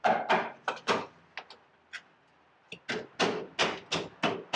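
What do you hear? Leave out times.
A series of sharp knocks and taps on the dash of a Toyota FJ40 Land Cruiser as its trim pads are pressed onto their pins.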